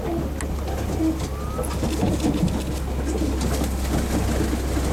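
Domestic pigeons cooing, with a few sharp clicks over a steady low rumble.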